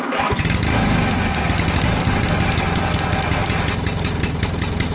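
An engine running steadily with rapid, regular clicks over it.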